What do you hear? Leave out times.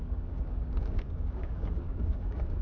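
Suzuki SJ413's 1.3-litre four-cylinder engine running as the vehicle drives along a rough dirt trail, with a deep rumble and engine pitch rising and falling. Scattered knocks and rattles from the body and the rough track are heard throughout.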